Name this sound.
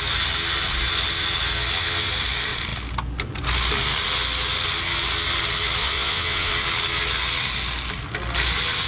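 power tool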